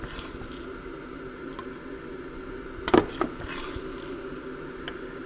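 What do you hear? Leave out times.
Metal spoon clinking against a plastic measuring cup while scooping dry rice.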